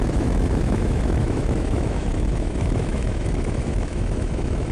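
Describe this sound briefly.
Motorcycle riding at road speed, wind rushing hard over the helmet microphone under the engine's drone.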